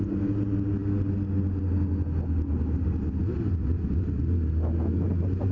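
Honda CB600F Hornet's inline four-cylinder engine running at a steady low engine speed, heard from the rider's seat while cruising slowly.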